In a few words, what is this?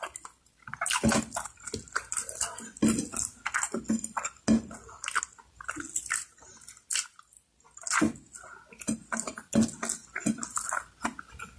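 chewing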